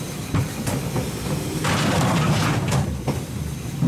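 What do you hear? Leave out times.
Mountain-coaster bobsled car running along its tubular steel rails: a steady rumble of the wheels on the track, with irregular clacks and knocks.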